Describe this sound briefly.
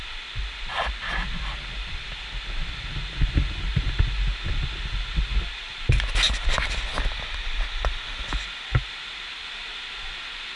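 Irregular low thumps of footsteps and knocks on a body-worn action camera as its wearer walks, over a steady hiss.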